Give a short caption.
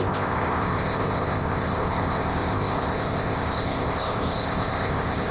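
Steady engine running at idle.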